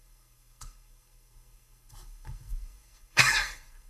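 A single sharp click about a second in, then near the end a short, breathy burst of a man's laughter.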